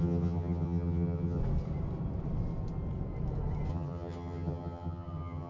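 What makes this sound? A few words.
bus engine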